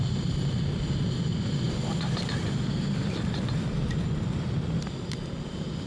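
Portable gas camping burner running at full flame with a steady low rumble, as wooden chopsticks are held in it and catch fire; a few light clicks of the sticks being handled.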